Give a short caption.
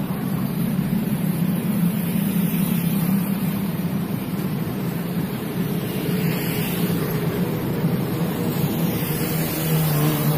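Ride in a moving road vehicle.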